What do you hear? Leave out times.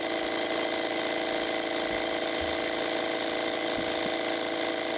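Rhombic-drive Stirling cryocooler, driven by its built-in 110-volt, 400-hertz electric motor, running steadily: a constant whine made of several steady tones. It is working as a heat pump, chilling its cold finger to frost.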